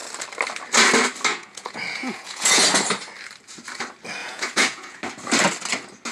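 Junk being rummaged through and handled in boxes: rustling and clattering, with four louder, short crashes spaced a second or two apart.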